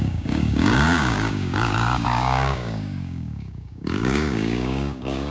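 Small motorcycle engine revving as the bike rides past, its pitch repeatedly falling and rising with the throttle, with a sharp new rev about three and a half seconds in.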